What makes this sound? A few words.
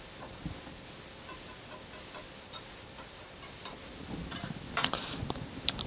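whisk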